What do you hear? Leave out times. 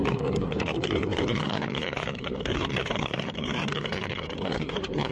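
Loud, steady wind rushing and buffeting over the microphone of a camera on a bicycle riding at speed.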